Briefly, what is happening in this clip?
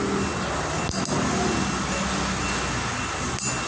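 Metal toenail clipper snipping through toenails close to the microphone.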